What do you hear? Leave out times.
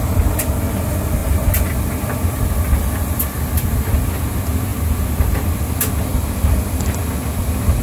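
Candy CSH8A2LE tumble dryer running with a steady low rumble from the turning drum and motor, broken by a few short sharp clicks.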